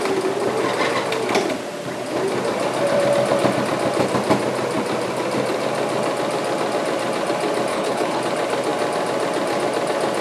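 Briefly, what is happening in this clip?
Electric sewing machine stitching a seam.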